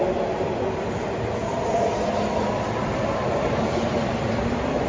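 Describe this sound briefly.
Sagami Railway 8000-series electric train running through the station with a steady rumble of wheels and running gear. Faint whining tones from the traction motors sit over the rumble.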